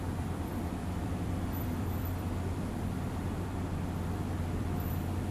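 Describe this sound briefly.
A steady low engine drone with street traffic noise, running unbroken with no sudden events.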